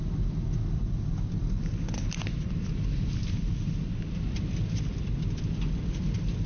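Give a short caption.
Steady low rumble of a car driving along a road, heard from inside the cabin: engine and tyre noise.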